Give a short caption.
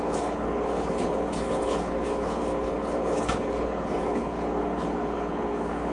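Fillet knife cutting along a striped bass's back on a wooden cutting board, rasping through the scales and skin with scattered small ticks, over a steady background hum.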